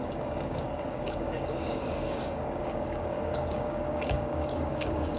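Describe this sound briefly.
Close-miked chewing of a mouthful of creamy fettuccine alfredo, with soft, scattered wet mouth clicks over a faint steady hum.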